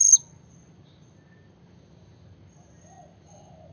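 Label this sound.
parrot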